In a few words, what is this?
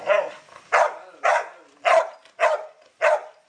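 dog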